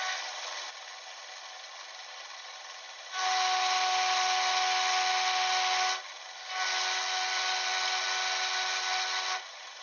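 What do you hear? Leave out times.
Vertical milling machine running with a 3/8-inch end mill side-milling a metal block in a vise. The cutting comes in louder stretches with a steady whine and hiss.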